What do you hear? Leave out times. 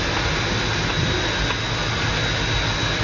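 Handheld corded electric drill running with a steady motor whine and rush.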